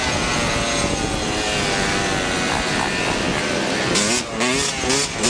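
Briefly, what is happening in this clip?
Dirt bike engine revving up and down repeatedly under hard throttle while the bike is ridden on its rear wheel in wheelies, with other motorcycles and ATVs running close by and wind rushing over the microphone.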